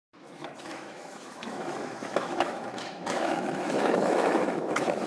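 Skateboard wheels rolling over rough asphalt, a gritty rumble that grows louder, broken by a few sharp clacks, two close together about halfway through and one more near the end.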